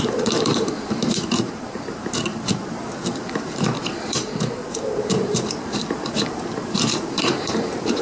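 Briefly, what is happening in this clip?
Steel lock-pick rake scraping and clicking over the pins of a Bell Ballistic 500 cable lock's pin-tumbler cylinder while a tension wrench holds it: many small irregular clicks and ticks, with soft handling rustle. The raking does not open the lock.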